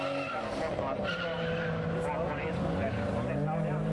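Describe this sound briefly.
Drag-racing cars launching off the line at the green light, engines revving and climbing in pitch, dropping back at each gear change. This gives way to a long steady engine note.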